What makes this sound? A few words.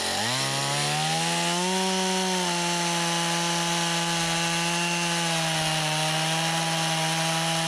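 chainsaw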